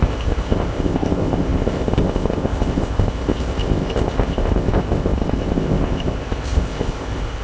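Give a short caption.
Wind blowing across the microphone of a passenger riding in an open-sided shuttle cart, over the steady rumble of the cart driving on a rough dirt track.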